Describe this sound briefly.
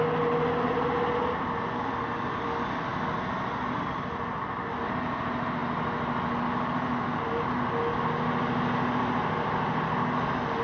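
Cat 374F excavator's diesel engine and hydraulics running steadily under load as it swings and digs, with a constant whine over the engine drone.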